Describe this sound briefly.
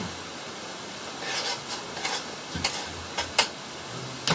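Kitchen knife chopping vegetables on a cutting board.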